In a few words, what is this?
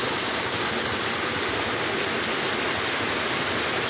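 waterfall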